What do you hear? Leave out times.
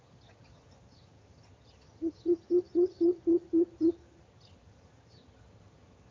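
Greater coucal calling: four runs of deep, evenly spaced hoots, each of six to nine notes that start softer and build in volume.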